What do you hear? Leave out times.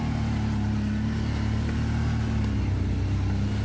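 ATV engine running under way, its note shifting up and down with the throttle several times.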